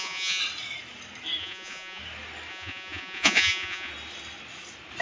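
Metal spatula stirring and scraping vermicelli as it roasts in a kadai. Three sharper scrapes stand out: just after the start, a little past halfway, and near the end.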